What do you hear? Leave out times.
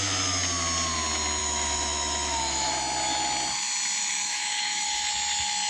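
Small 12 V kayak thruster's electric motor running out of water, its whine rising and falling in pitch several times as the speed knob is turned up and down, with a deep hum under the faster stretches.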